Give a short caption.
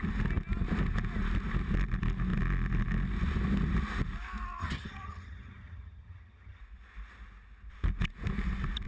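Snow-surf board sliding down a snowy slope, heard from a camera mounted on the board.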